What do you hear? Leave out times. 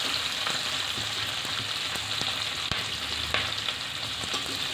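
Chunks of onion, capsicum and tomato sizzling in hot oil in a stainless steel kadai, with a steady frying hiss. A steel slotted spatula stirs them, clicking and scraping against the pan now and then.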